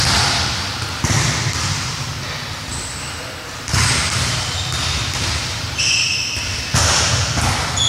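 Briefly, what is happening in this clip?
A series of dull thumps with rumbling, about six at irregular intervals, each trailing off.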